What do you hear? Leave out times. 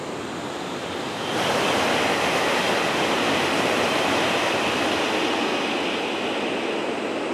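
E5 series Shinkansen passing at high speed between tunnels.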